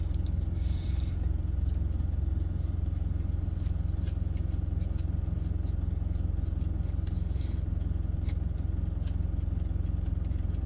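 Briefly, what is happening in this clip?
Steady low hum of a truck engine idling, heard from inside the cab. Now and then come short crinkles of a foil wrapper and small eating sounds.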